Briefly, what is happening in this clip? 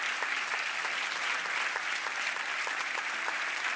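Audience applause: dense, steady clapping that is kept up without a break.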